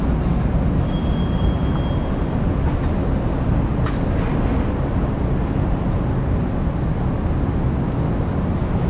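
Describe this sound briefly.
Steady low rumble of city street traffic.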